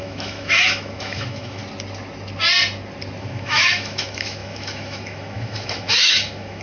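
Four short, high-pitched animal calls, each under half a second, spaced irregularly; the last, about six seconds in, is the loudest. A steady low hum runs beneath them.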